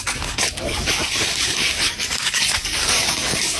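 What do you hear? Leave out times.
Macaques crinkling and tearing plastic snack wrappers.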